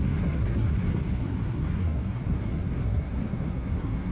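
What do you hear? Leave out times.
Pacific Ocean surf breaking and washing over a rocky shore.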